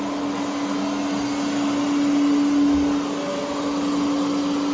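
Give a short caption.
Ecovacs Deebot OZMO T8+ robot vacuum running as it cleans carpet.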